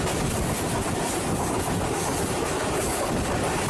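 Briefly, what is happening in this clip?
Pakistan Railways railcar running at speed, heard from on board: a steady, loud noise of wheels on the track.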